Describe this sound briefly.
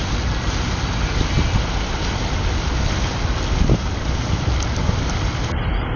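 Fountain water spouting from a bowl and spilling from its side spouts into the pool below: a steady splashing rush, with a low rumble underneath.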